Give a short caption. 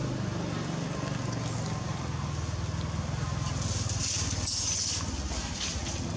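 A steady low engine hum.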